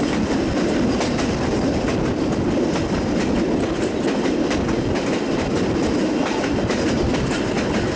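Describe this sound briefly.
Wooden-bodied passenger coach of a steam-hauled train running along the line, its wheels rolling on the rails with wind rushing past the open window.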